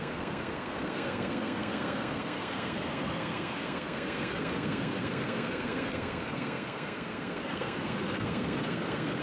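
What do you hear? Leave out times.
Sea surf breaking and washing on a shingle beach, with wind on the microphone.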